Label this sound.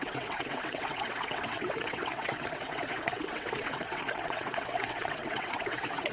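river water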